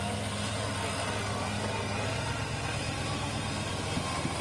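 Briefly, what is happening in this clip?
Off-road vehicle engine running steadily at low revs, with faint voices in the background.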